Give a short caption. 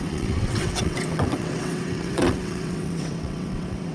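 Car engine idling with a steady hum.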